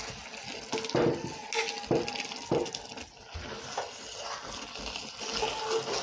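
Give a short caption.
Metal spoon stirring cooked rice in a metal pot, clinking and scraping against the pot's side about half a dozen times over a steady hiss.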